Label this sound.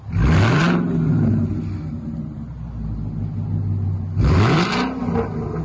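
car exhaust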